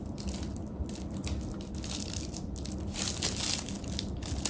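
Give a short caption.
Plastic Suzuran tape crinkling and rustling in irregular bursts as it is crocheted, with the hook pulling loops of tape through single crochet stitches.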